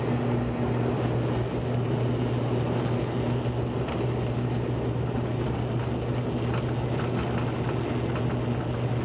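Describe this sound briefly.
Airliner cabin during the takeoff roll: the engines run at full power with a steady low drone under a loud rushing noise, and the runway rumble rattles the cabin.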